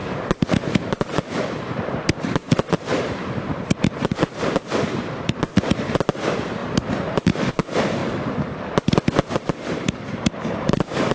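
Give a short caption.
Fireworks display.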